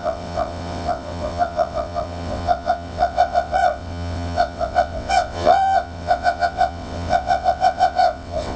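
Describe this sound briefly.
Squeeze-toy rubber chicken squeaking in quick runs of short squeaks, with a few longer drawn-out squawks.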